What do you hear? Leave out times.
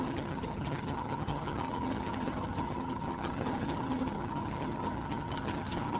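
Two-stroke enduro motorcycle ridden over a rough, stony track, its engine revs rising and falling repeatedly with the throttle, over a steady high tone.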